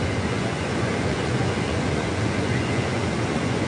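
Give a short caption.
Water rushing out of a dam's open spillway gates and churning down the river below: a loud, steady rush of noise, heaviest in the low range.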